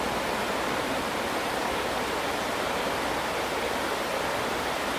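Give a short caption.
Creek water rushing and rippling over a shallow rocky bed, a steady, even babble.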